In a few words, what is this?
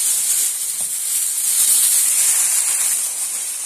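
hiss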